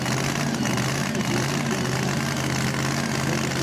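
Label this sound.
truck engine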